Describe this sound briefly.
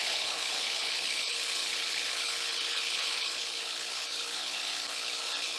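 DeWalt 20V brushless 1/2-inch cordless impact wrench hammering without a break as it drives a 10-inch lag bolt into a wooden beam under heavy load.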